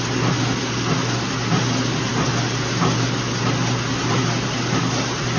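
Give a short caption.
Automotive paint mixing bank running, its motor drive giving a steady low hum, with a few light clicks over it.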